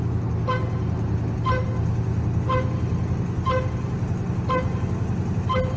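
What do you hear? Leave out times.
Inside the cab of a 1991 Chevy C-1500 pickup at about 45–50 mph: a steady engine and road drone.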